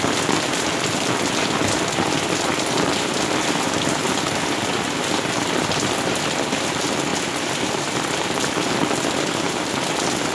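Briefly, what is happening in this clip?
Rain falling steadily on garden foliage and stone paving, an even dense hiss of drops without a break.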